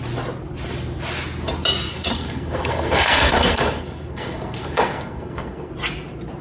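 Small metal parts of a Wilesco model steam traction engine clicking and knocking on a steel workbench as it is handled and taken apart: a few separate knocks, with the loudest cluster about halfway through, over a faint low hum.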